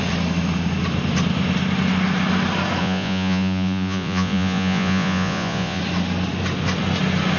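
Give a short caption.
Class 222 Meridian diesel-electric multiple unit pulling away under power.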